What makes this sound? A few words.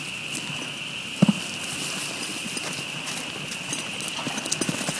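horse hooves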